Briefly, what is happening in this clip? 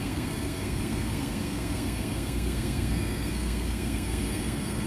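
Steady low rumble of engine and airflow noise in a Boeing 737-900 on approach to landing, heard from inside the cabin, with a faint high whine above it.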